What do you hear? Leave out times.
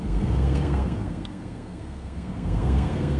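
Toyota Tacoma's 1GR-FE V6 engine running rough, heard from inside the cab: a low rumble that swells and eases a few times as it is held under load against the brakes. Rough running under load is the sign of an occasional cylinder 3 misfire, blamed on a failing ignition coil.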